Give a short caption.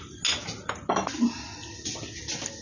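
Wooden rolling pin knocking and rolling on a marble slab as stuffed paratha dough is rolled out.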